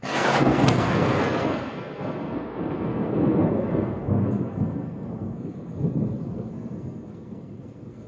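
Thunderclap: a sudden loud crack just under half a second in, then a rolling rumble that swells several times and slowly dies away.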